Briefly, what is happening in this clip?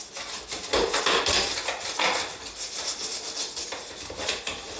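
Clicks, knocks and rubbing as the panels and parts of a wall-mounted air-conditioner indoor unit are handled during cleaning, under its plastic cover.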